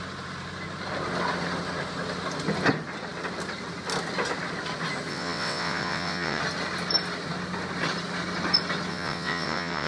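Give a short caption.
Isuzu diesel engine of a Hitachi EX200-5 hydraulic excavator running steadily while the machine turns and travels on its tracks.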